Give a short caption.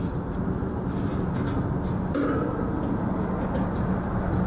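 A handful of sharp metallic knocks and clanks, some ringing briefly, as hands work on an air conditioner condenser's wire fan guard and fan motor, over a steady low hum.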